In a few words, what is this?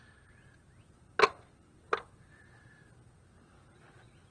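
hand tool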